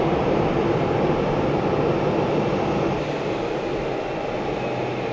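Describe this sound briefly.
Boeing 737-800's CFM56-7B jet engines running at idle with the aircraft stopped at the gate: a steady rushing hum with a faint high whine.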